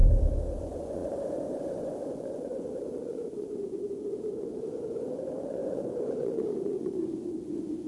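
Dramatic TV-serial background score: a deep boom hit that fades within about a second, followed by a low, wavering drone.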